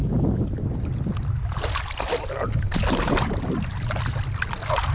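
Wind buffeting the microphone over water splashing in the shallows as a hooked queenfish is fought close in; the splashing is busiest about two to three seconds in.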